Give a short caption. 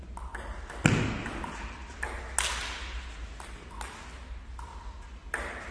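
Table tennis rally: the celluloid ball clicks off the paddles and the table again and again, each hit echoing in the sports hall.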